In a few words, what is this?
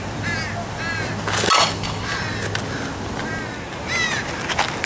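softball bat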